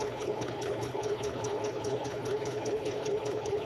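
Sewing machine running steadily as it stitches coiled cotton clothesline rope together, its motor humming under an even tick of needle strokes about six a second.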